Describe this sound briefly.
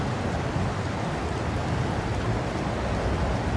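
Steady rushing noise of flash floodwater flowing through streets, with a low rumble underneath.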